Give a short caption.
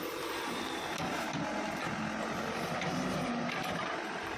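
Escorts Digmax II backhoe loader's diesel engine running.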